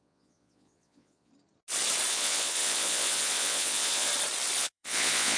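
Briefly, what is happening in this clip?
Angle grinder grinding steel.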